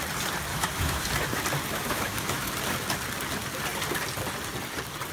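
A hailstorm with heavy rain: a steady hiss of rain dotted with many small, sharp ticks of hailstones hitting the ground and the parked cars.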